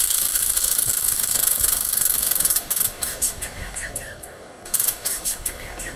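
Squirrel calling: a rapid, high trill that stops about two and a half seconds in, then a string of short, falling chirps and clicks.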